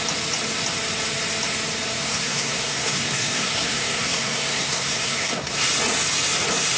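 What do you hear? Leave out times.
Laser tube-cutting machine cutting a steel rectangular tube: a steady hissing sizzle from the assist gas jetting through the cut.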